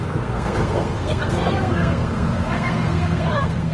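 Indistinct voices talking over a steady low engine hum from street traffic.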